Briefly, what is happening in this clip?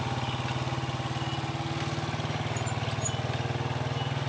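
Small motorcycle engine running steadily while riding, with road noise.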